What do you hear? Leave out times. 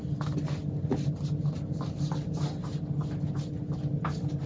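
Bedsheet rustling, with scattered light taps and scratches as the bedding is handled, over a steady low hum.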